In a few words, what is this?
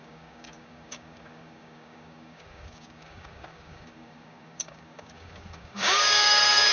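router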